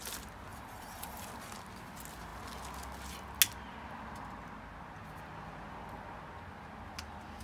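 Long-nosed butane utility lighter clicking once, sharply, about three and a half seconds in, as it sparks to light fire-starter cubes. A steady low rumble runs underneath.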